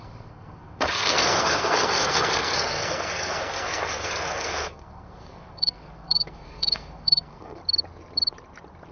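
Shower spray nozzle on a pressurized water tank's hose hissing for about four seconds, then stopping; with the truck parked on a slope, the hose is fed air instead of water and the tank will not deliver water. Then six short high beeps, about half a second apart.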